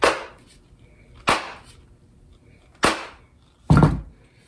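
Four sharp knocks about a second apart, each ringing off briefly; the last one is deeper and fuller.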